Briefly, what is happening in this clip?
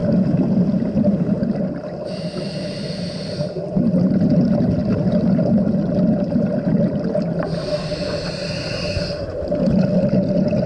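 Scuba diver breathing through a regulator underwater, heard close up. Each breath is a short hiss on the inhale.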